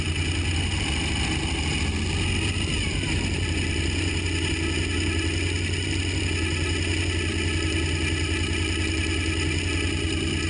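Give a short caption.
Suzuki V-Strom 1000's V-twin engine running at a steady cruise, heard from the bike over a constant hiss.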